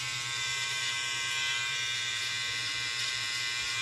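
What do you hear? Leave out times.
Wahl Senior electric hair clipper buzzing steadily as it trims a beard, squaring off the line under the jaw. Its tone shifts a little now and then.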